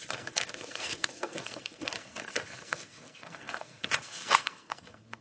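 Papers rustling and clicking as they are handled on a lectern close to its microphone, in an irregular run of small rustles with a couple of sharper clicks about four seconds in, dying away near the end.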